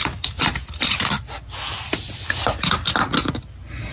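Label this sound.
wheel wrench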